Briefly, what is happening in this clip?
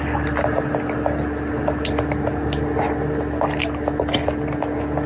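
A person chewing a mouthful of cooked mixed vegetables (bitter gourd, string beans, squash), with soft, scattered wet clicks of chewing and of fingers picking through the food on the plate. A faint steady hum runs underneath.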